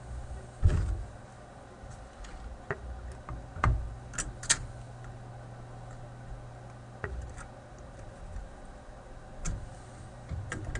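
Scattered small clicks and taps of needle-nose pliers and wire leads against a metal tube-radio chassis, two sharp clicks a little under halfway through being the loudest. A steady low hum runs underneath.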